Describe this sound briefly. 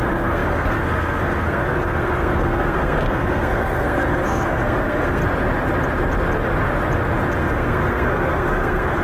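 Steady road and tyre noise of a car cruising at highway speed, heard from inside the cabin.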